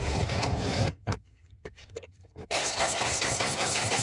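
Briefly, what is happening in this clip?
Ronix 1050 W angle grinder with a sanding disc grinding down walnut knife-handle scales, in several runs that start and stop.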